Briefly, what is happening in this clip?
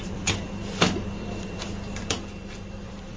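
A few sharp knocks and clinks of handling around a perforated metal pizza pan and oven.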